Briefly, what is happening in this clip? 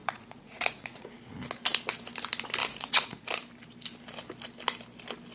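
Plastic snack wrapper crinkling as it is handled, a run of irregular sharp crackles.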